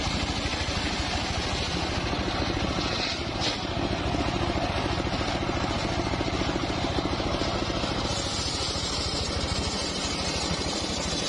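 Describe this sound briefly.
Homemade circular sawmill running steadily, its blade ripping a teak log lengthwise into slabs.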